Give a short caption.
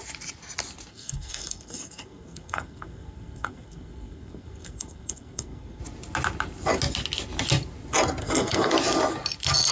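Small hard-plastic toy doctor-set pieces handled and set down on a table: light clicks, taps and scrapes in irregular clusters with short pauses.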